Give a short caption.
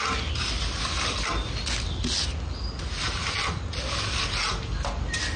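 Steel trowel scraping cement mortar off a mortar board and pressing it into a plastered wall edge against a wooden straight-edge: short scrapes and taps at irregular intervals, about a dozen in all.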